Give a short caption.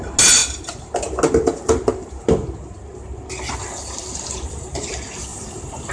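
Spoon scraping and knocking against a cooking pan as a thick chicken and taro curry is stirred to mix in salt.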